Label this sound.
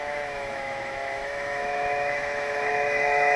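RC airplane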